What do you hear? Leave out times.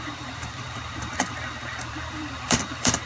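Sharp clicks from a laptop booting a live CD: a few faint ticks.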